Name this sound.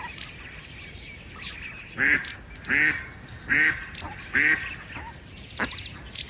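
duck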